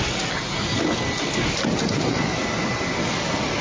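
A car door being opened: two faint clicks about one and two seconds in, from the handle and latch releasing, over low outdoor background noise.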